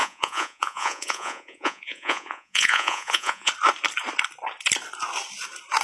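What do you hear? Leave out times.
Close-miked biting and chewing of reshaped ice coated in matcha powder: dense, irregular crunching and cracking as the ice is bitten into and ground between the teeth, with brief lulls between mouthfuls.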